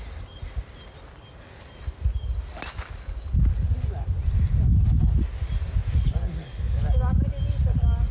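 A single sharp crack about two and a half seconds in: a golf club driving a ball off the tee. After it comes an uneven low rumble, with faint high chirps throughout.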